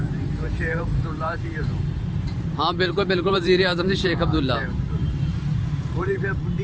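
A man speaking in three short spells with pauses between, over a steady low background rumble.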